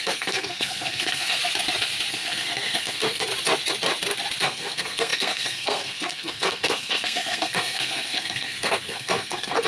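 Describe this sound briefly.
Sliced onions frying in hot oil in a metal kadai, a steady sizzle, with a metal spatula scraping and clicking against the pan as they are stirred.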